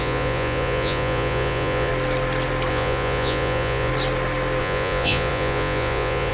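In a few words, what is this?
hum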